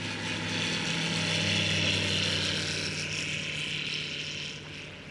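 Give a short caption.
Flight Design CTLSi light sport airplane taking off at full power.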